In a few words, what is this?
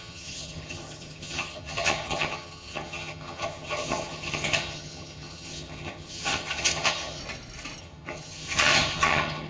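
electric drill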